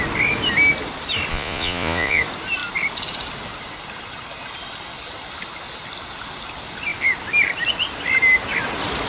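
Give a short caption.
Nature-sounds background track.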